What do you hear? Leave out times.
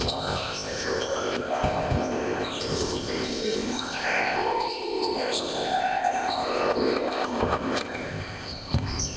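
A basketball bouncing on a gym's hardwood floor as it is dribbled during play, with players' voices calling out, all echoing in a large hall.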